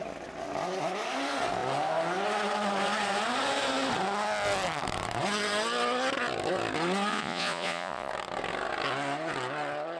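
Rally car engine revving hard and easing off through gear changes as the car passes close by on a snowy stage, the pitch dropping as it goes past about halfway through, with a hiss of tyres and thrown snow. The sound cuts off suddenly near the end.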